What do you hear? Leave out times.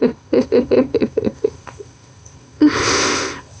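A girl giggling: a quick run of about a dozen short laughs that fade away.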